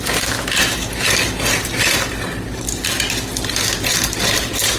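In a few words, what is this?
citrus juicer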